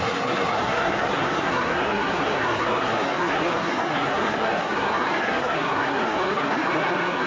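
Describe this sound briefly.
A boat's engine running steadily with wind and water noise.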